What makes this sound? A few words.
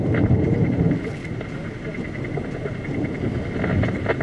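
thunderstorm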